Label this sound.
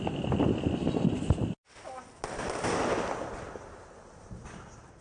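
fireworks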